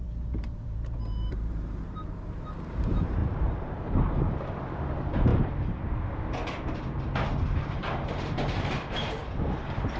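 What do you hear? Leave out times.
A vehicle engine running steadily at idle, with many irregular knocks, clicks and metallic rattles over it.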